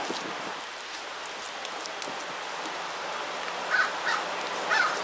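A bird calling outdoors over a steady background hiss. Near the end come a quick run of short, repeated calls, each dropping a little in pitch, several a second, often in pairs.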